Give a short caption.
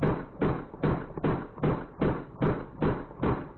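Rifle fire in three strings.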